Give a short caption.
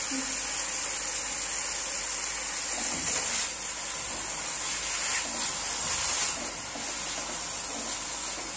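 Chopped garlic sizzling in hot oil in a metal kadai, a steady hiss, with a steel spoon scraping the pan now and then.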